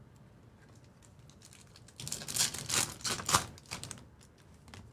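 A foil trading-card pack torn open by hand, the wrapper crinkling and tearing for about two seconds starting halfway in, then dying away to a few small clicks.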